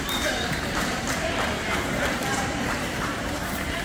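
Indistinct chatter of voices echoing in a large hall, with faint footsteps and paw-steps on the floor.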